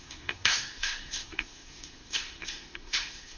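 A deck of tarot cards being shuffled by hand: a string of short, papery swishes and snaps at irregular intervals.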